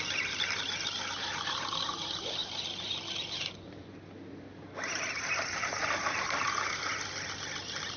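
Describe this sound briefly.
Fishing rod and fixed-spool reel strained against a snagged rig, a continuous squealing whir as the line is wound and pulled under heavy tension.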